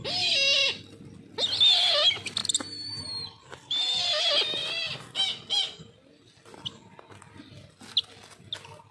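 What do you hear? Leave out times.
Birds of prey squabbling over food, giving shrill, high-pitched screaming calls.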